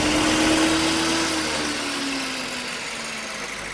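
A small electric motor of the novelty 'electric saw' runs with a steady whine and a hiss. Over the last two seconds it drops in pitch and fades as it winds down.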